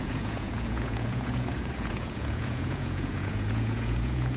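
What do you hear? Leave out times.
Street ambience dominated by a nearby motor vehicle's engine.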